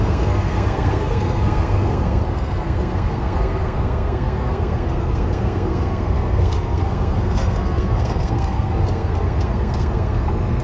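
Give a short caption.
Dennis Trident double-decker bus heard from inside the saloon, its diesel engine pulling with a steady deep drone over road noise.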